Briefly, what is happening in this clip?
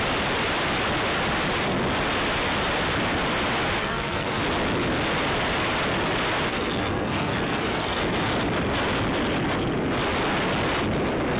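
Loud, steady wind noise from the airstream rushing over the on-board camera's microphone on a flying EasyStar II model plane.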